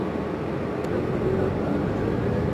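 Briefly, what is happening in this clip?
Inside a New Flyer XN60 articulated natural-gas bus under way.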